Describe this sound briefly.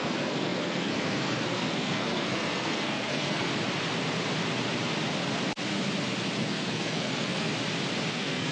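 Large waterfall close by.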